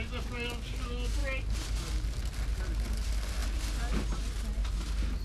Outdoor Market Voices - Tewkesbury, Gloucestershire, UK
A short glimpse into the market atmosphere of traders and customers. Recorded with a Mix Pre 3 and 2 Beyer lavaliers.
England, United Kingdom, 11 August 2019